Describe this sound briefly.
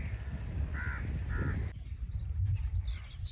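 Outdoor bird calls, with short chirps and calls over a low rumble, in several cut-together clips.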